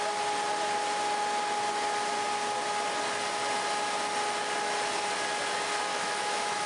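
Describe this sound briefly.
Ship's engine-room machinery running: a loud, steady drone with a steady mid-pitched hum in it.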